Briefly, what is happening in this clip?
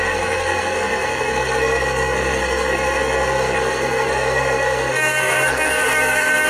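Sound-fitted OO gauge model diesel locomotive playing its engine sound through its small speaker: a steady drone whose pitch shifts a few times.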